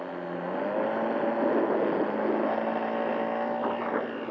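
Laser 200 in-line twin four-stroke glow engine on a model aircraft opening up to full throttle for takeoff. Its pitch rises about half a second in, then it runs steadily as the plane accelerates and climbs away, the sound growing louder.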